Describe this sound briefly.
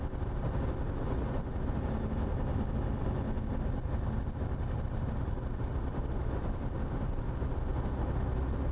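Freightliner semi-truck engine and road noise heard from inside the cab while cruising, a steady low drone.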